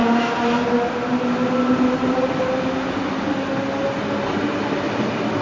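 V-set double-deck electric train pulling out, its traction motors whining in several steady tones that rise slightly in pitch as it gathers speed, over rolling noise.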